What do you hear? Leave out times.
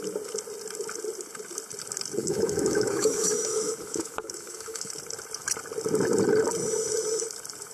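Scuba diver's regulator breathing heard underwater.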